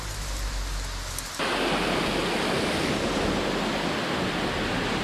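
Rushing water of a rainforest creek and waterfall in high flow, a steady noisy rush. Under one and a half seconds in it changes abruptly from a lower rumble to a louder, fuller rush.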